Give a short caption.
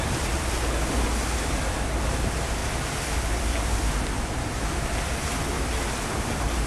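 Wind buffeting the microphone of an action camera held out at the bow of a sailing catamaran under way, over the rush of sea water along the hulls. A loud, steady noise with a heavy low rumble that does not let up.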